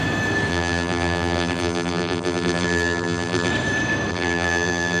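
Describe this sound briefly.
Freight train rolling past: a steady rumble of the cars' wheels on the rails, with wheel squeal in several thin high-pitched tones that come and go.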